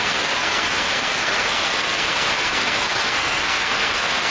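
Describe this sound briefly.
Waterfall: water falling over rock in a steady, unchanging rush, an even hiss with no separate splashes or other sounds standing out.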